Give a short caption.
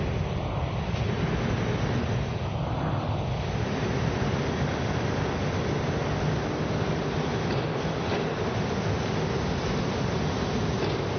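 New York City Subway train entering an underground station and rolling past the platform: a steady rolling noise of wheels on rails that echoes in the station.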